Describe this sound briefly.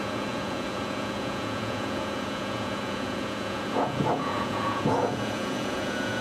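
Star SA-12 CNC Swiss-type lathe running with its main spindle at 3000 rpm: a steady machine hum and whine made of several constant tones over a noisy hiss.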